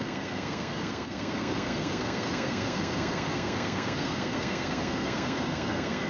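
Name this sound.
freight train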